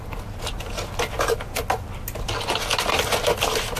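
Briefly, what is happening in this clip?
Plastic wrap and packing tape crinkling and rustling as they are pulled off a cardboard box, with scattered small clicks.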